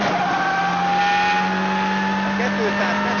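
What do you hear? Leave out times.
Ford Focus WRC's turbocharged four-cylinder rally engine, heard from inside the cockpit while the car drives at speed.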